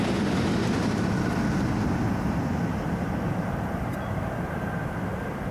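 Airbus A320 jet airliner's engines at takeoff thrust, a broad rumble that fades steadily as the plane rolls away, rotates and lifts off. A faint steady whine sits over the rumble from about one and a half seconds in.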